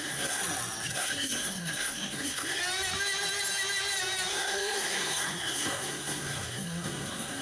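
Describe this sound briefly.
Dremel rotary tool with a cut-off wheel grinding into a rusted, seized metal forward/reverse shifter.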